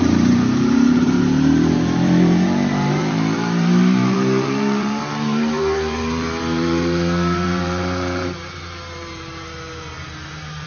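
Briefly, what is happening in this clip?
Carbureted Honda 150 single-cylinder motorcycle engine making a run on a chassis dynamometer.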